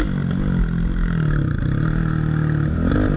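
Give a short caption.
Race ATV engine under hard throttle, heard from a camera mounted on the quad, revving up and down constantly as the rider works the throttle.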